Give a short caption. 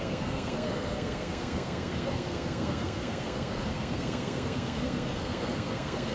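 Steady low rumbling noise with no distinct events, even in level throughout.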